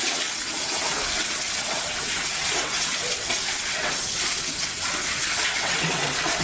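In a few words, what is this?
running water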